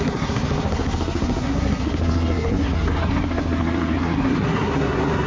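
Small boat's outboard motor running steadily at low speed, a low even drone with a fast regular throb.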